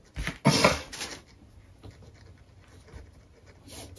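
Shoelace and sneaker fabric rustling as the lace is pulled through the shoe's eyelets, a few short rustles in the first second and a half, then faint handling noise.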